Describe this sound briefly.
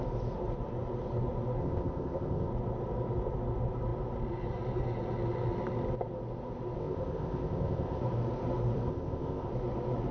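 Steady wind rush on the microphone and road rumble from a road bike riding at speed.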